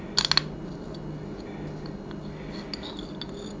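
A quick cluster of about four light clicks, then faint small ticks, as the outer cover of an electric linear actuator is slid off its lead-screw and limit-switch assembly.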